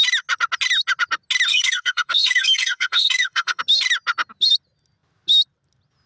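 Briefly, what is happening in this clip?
Grey francolin calling.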